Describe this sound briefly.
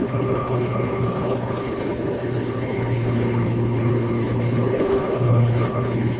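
Kirby Heritage upright vacuum cleaner running steadily while being pushed over a rug, its motor giving a steady whine.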